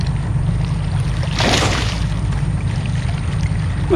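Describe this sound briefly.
Steady low rumble on the aluminium boat.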